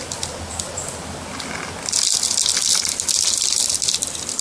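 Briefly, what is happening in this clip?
Eastern gray squirrel crunching bird seed close by: bursts of crisp, crackling clicks.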